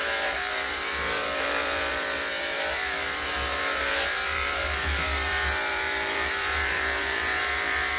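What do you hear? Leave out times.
Electric dog grooming clippers fitted with a #5 blade running steadily, a constant motor hum, as they trim a Yorkshire Terrier's body coat.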